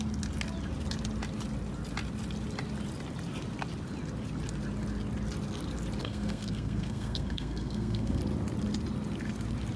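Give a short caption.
Several cats chewing raw fish, with short wet clicks and smacks scattered irregularly over a steady low hum.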